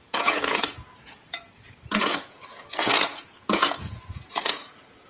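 A hand scraper dragged back and forth across the mould of a concrete block press, levelling the damp block mix in it: gritty scraping strokes, about one a second.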